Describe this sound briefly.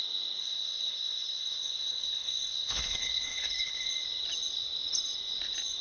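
Night forest insect chorus: crickets and other insects trilling steadily at several high pitches, with a thin tone near 2 kHz coming and going.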